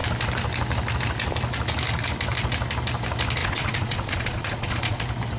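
Model Stuart Williamson Brothers vertical steam engine running smoothly on live steam: a fast, even ticking of about six beats a second that fades a little near the end, over a low steady hum.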